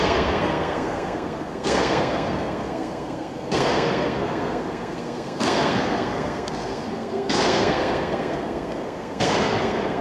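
Guards' boots stamping on a stone floor in a slow ceremonial march, a loud stamp about every two seconds, six in all. Each stamp rings on in the hall's long echo.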